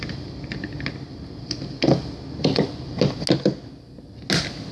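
Hard plastic face paint containers clicking and knocking as they are handled. There is a loose run of about eight sharp clicks starting about two seconds in, with the last one standing apart near the end.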